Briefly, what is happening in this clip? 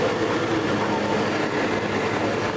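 Light aircraft's engine and propeller droning steadily, heard loud inside the cabin, with a few held tones over the noise and no change in power.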